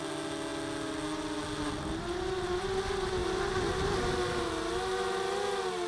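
H4 250 carbon quadcopter's four RCtimer 2300kv brushless motors with 5x3 carbon propellers whining in flight, heard from the onboard camera. The pitch sags slowly, jumps up about one and a half seconds in as the throttle rises, then wobbles up and down with a rush of air noise through the middle.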